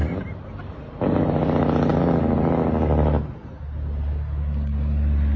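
Semi truck's diesel engine, with a loud, rapid exhaust rattle from about a second in that lasts about two seconds, then a steadier low drone.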